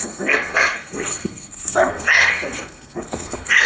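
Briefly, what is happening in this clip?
A dog barking: a series of short, sharp barks coming in quick clusters.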